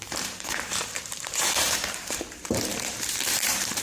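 Plastic courier mailer bag crinkling in the hands as it is handled, in irregular bursts, loudest about three and a half seconds in.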